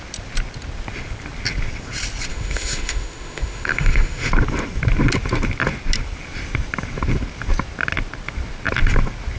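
Footsteps crunching irregularly on river-bank gravel, louder from about three and a half seconds in, over a low rumble of wind on the microphone.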